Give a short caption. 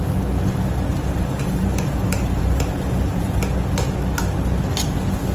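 A metal spoon stirring a wokful of pork and vegetables, with irregular clicks and scrapes of metal on the wok. A steady low hum runs underneath.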